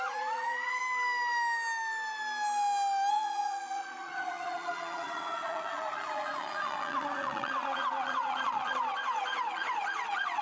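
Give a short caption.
Several emergency-vehicle sirens from passing fire trucks and ambulances sounding at once, wails and yelps overlapping.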